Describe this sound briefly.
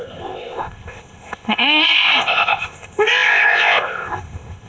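Goats bleating repeatedly.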